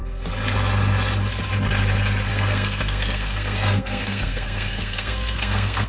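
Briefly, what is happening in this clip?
Electric arc welding: a steady crackling hiss over a low electrical hum.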